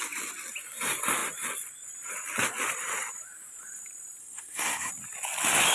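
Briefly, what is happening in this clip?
Rustling and crinkling of a thin plastic bag and fresh fern fronds being stuffed into it, on and off.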